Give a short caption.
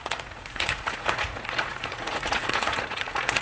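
Crinkling plastic and an aluminium foil tray as shredded mozzarella is sprinkled by hand, a busy run of small crackles and clicks.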